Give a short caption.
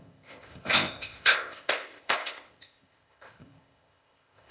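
Irregular metallic clicks and clanks of slip-joint pliers and metal latch parts as a pin is squeezed into a cabinet-door latch handle on a sheet-metal box-truck bin door.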